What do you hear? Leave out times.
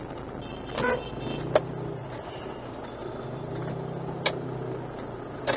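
Vehicle horns giving short toots in stop-and-go street traffic.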